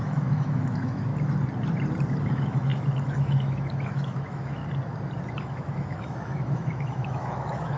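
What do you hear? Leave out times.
Water pouring and trickling steadily.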